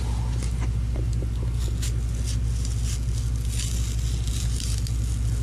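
A small blade scraping and shaving a raw vegetable stalk in a series of short, faint scrapes, made as a foley stand-in for slashing flesh, over a steady low hum.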